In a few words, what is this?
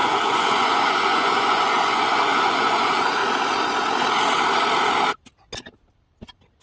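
gas torch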